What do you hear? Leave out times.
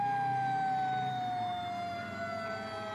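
Sirens on passing fire trucks and emergency vehicles, two or three wailing at once with overlapping pitches that rise quickly and fall slowly.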